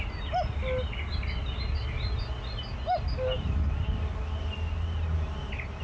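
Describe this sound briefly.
Several songbirds singing and chirping together.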